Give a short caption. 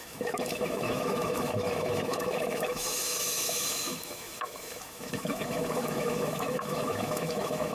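Scuba diver breathing through a regulator, heard through the camera housing underwater.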